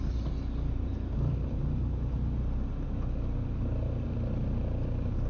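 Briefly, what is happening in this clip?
Semi truck's diesel engine running steadily at low speed, heard from inside the cab as the rig pulls slowly out of a tight parking spot. A few light clicks are heard over it.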